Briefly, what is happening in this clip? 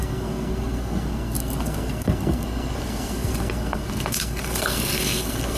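Food prep at a kitchen counter: scattered clicks and knocks as things are handled around a glass bowl.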